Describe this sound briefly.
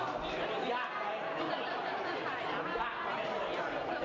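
Crowd chatter in a room: many people talking at once, overlapping voices with no single speaker standing out.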